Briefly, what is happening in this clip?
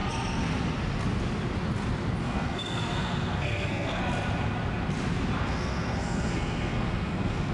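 Sports-hall ambience during badminton: a steady low rumble.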